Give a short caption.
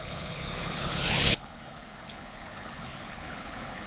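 Road traffic.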